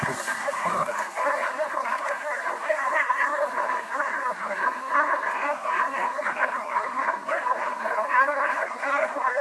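Many dogs barking at once in a dense, continuous chorus with no break.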